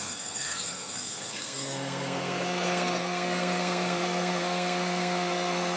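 Electric overhead hoist motor running with a steady hum of several pitches, starting about two seconds in, as it lifts a large cast pulley wheel on chains.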